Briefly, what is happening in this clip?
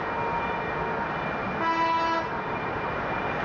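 Siemens Duewag U2A light rail train horn sounding the long, long, short, long crossing signal, a single steady pitch, with a fainter horn giving three short blasts later. The horns are sounded because the crossing is under a stop-and-use-horn order, and the trains roll past throughout with a steady rumble.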